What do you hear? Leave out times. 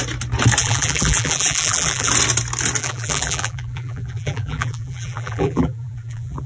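Plastic bags holding model-kit sprues crinkling and rustling as they are handled and lifted out of a cardboard box.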